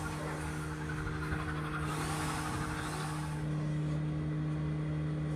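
Belt-driven wood lathe's electric motor running steadily with a constant hum, the wooden hotpot body spinning on it. For the first three seconds or so a rasping hiss comes from hands working against the spinning wood, then it falls away and only the motor hum is left.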